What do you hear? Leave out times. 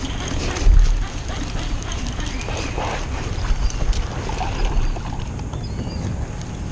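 Hull and water sounds from a Pelican Bass Raider 10e fishing kayak while a bass is played on a bent rod.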